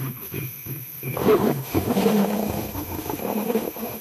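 Lions calling aggressively during a confrontation between lionesses and a nomad male: harsh calls about a second and a half and two seconds in, with lower rumbling calls running on until near the end.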